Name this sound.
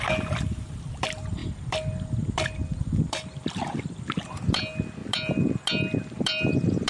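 hammering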